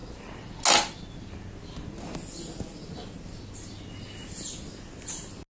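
A single sharp click about a second in: a plastic Lego piston assembly set down on a stainless-steel kitchen scale. Faint handling rustles follow.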